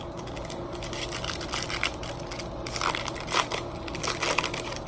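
Stiff glossy Topps Chrome baseball cards being thumbed through by hand, sliding and flicking against one another in a run of quick crisp rustles and clicks, busiest about halfway through.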